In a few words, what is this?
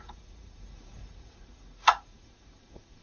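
spiralizer attachment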